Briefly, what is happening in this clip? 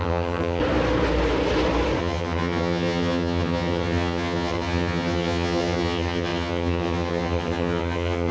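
Pack of dirt late model race cars running laps on a dirt oval: a continuous, loud blend of V8 engines at racing speed, swelling slightly as the cars come around.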